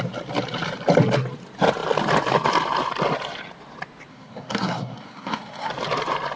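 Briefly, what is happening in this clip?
Irregular rustling and knocks close to the microphone, with several sharp clicks.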